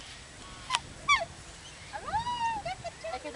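Waterfowl calling: a sharp single call about half a second in, a quick falling series of short calls just after, then a longer call that rises, holds and falls about two seconds in.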